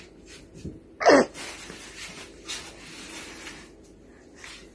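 A baby making short breathy mouth sounds around its fist, with one louder, sharper burst a little over a second in.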